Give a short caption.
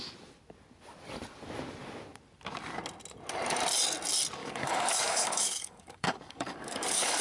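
Mechanical rattling and scraping from a toy train car with a camera on it being handled by hand.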